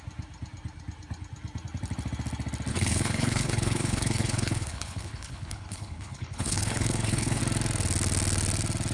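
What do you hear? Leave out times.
Motorcycle engine running under way, with a hiss of wind noise on top.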